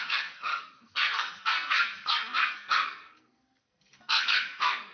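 Dog barking: a quick run of about ten sharp barks, a pause of about a second, then three more barks near the end.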